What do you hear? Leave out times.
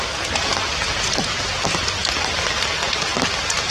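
Rain falling on leaves and branches: a steady hiss with many sharp, irregular drop ticks.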